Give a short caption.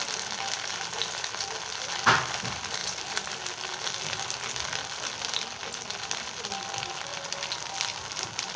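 Oil sizzling steadily around a besan-batter okra roll shallow-frying in a kadai.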